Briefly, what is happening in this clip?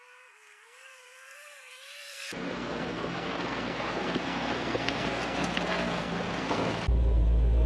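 Willys CJ-2A Jeep's four-cylinder flathead engine running under load as the Jeep climbs a rocky dirt hill on knobby ATV tires. After a faint wavering tone.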